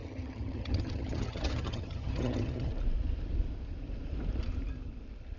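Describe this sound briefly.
Mountain bike riding over a rough dirt trail: a steady low rumble of wind and tyres on the camera microphone.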